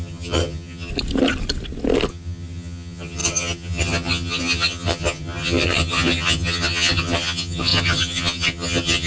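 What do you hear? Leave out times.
Close-miked chewing of soft mushrooms coated in thick spicy sauce: wet, sticky mouth smacks and squelches.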